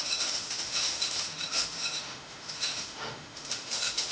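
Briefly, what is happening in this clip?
Metal wire whisk beating eggs into pumpkin puree in a glass bowl: rapid, continuous clicking and scraping of the wires against the glass, breaking the eggs up so they blend fully into the puree.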